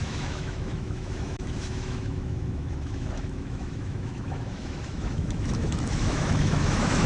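Wind buffeting the microphone over small waves lapping on a sandy shore, the wind noise growing stronger about five seconds in.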